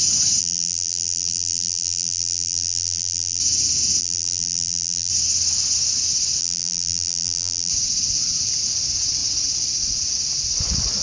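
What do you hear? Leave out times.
Steady, shrill chorus of insects in summer.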